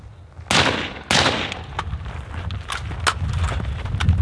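A shot timer's short start beep, then two suppressed shots from an AR-style rifle about half a second apart, about half a second in. After them come the scuffs and thuds of two men running across dry ground and brush.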